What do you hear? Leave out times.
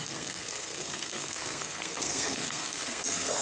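Sliced onions sizzling in hot oil in a metal kadhai, the sizzle starting at once as they drop in and slowly fading.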